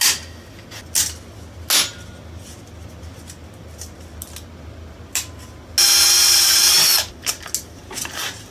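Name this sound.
drill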